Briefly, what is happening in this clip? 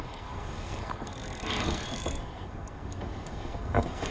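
A landing net and fishing gear clattering and scraping against an aluminum boat hull, over faint ticking from a spinning reel.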